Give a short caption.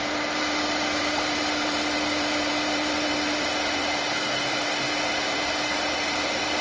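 CNC router spindle running at high speed with a steady whine while its bit mills acrylic sheet.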